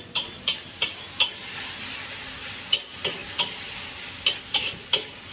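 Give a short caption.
Pad thai frying in a hot pan, sizzling.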